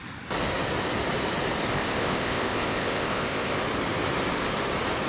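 Steady rushing of water pouring out at a dam spillway, setting in abruptly about half a second in.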